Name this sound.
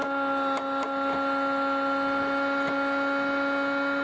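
machine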